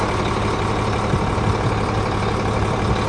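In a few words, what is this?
truck engine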